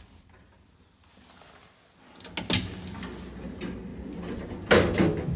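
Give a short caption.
Soviet MLZ passenger elevator: two loud mechanical clunks.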